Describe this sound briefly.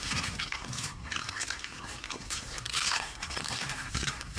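Dogs chewing raw leafy vegetables.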